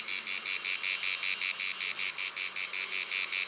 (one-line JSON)
{"title": "sorgue, in the fields, crickets and bells", "date": "2011-08-26 16:09:00", "description": "In the fields nearby Sorgue on an early summer afternoon. The sound of crickets chnaging with a winf movemnt and the bells of two cows that stand nearby on a grass field.\nInternational topographic field recordings, ambiences and scapes", "latitude": "44.03", "longitude": "4.93", "altitude": "26", "timezone": "Europe/Paris"}